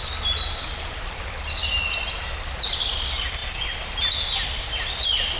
Thielenbruch, Köln, Deutschland - evening forest ambience
Thielenbruch forest, confluence of two creeks (Strunde, Umbach) evening ambience in early spring
(Sony PCM D50, DPA 4060)
Köln, Germany, 21 March 2019, 18:35